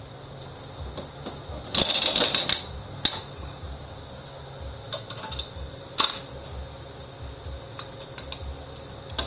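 Scattered metal clicks and clinks of large snap ring pliers and a stiff snap ring being worked into its groove in a 6L80 automatic transmission case, with a quick cluster of clicks about two seconds in, over a steady low hum.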